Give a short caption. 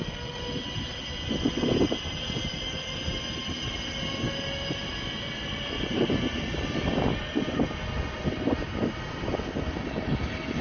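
Passenger train hauled by a Siemens Vectron electric locomotive moving past along a station platform.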